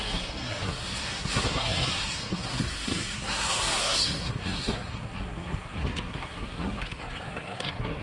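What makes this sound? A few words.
steam locomotive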